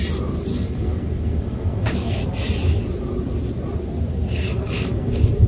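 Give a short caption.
Double-edge safety razor blade scraping through beard stubble in short strokes against the grain: a string of faint, brief scrapes at irregular spacing.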